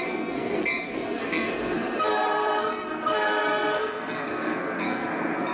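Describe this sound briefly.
Model diesel locomotive's sound system running as the train rolls along the track.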